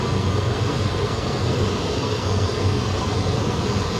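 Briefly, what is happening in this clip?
Steady rumble and rush of a moving Fadak passenger train, heard from inside the carriage.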